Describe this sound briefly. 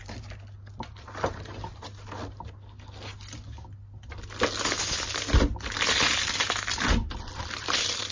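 Hands squeezing, kneading and stretching slime.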